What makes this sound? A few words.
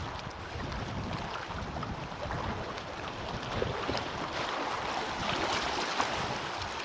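river water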